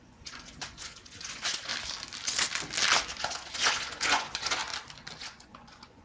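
Plastic-foil wrapper of a hockey card pack crinkling and crackling in a dense run of rustles as it is torn open and the cards are pulled out, the busiest stretch near the middle.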